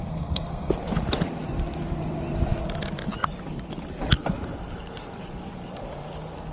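Riding a bicycle along a street: a steady low rumble of wind and tyre noise, with a few sharp clicks and rattles, the loudest a little under four and a half seconds in.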